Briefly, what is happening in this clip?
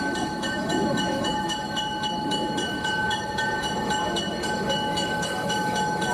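FPA cab-unit diesel locomotives running, with a steady low engine rumble and a constant high-pitched whine held throughout, and a few sharp clanks.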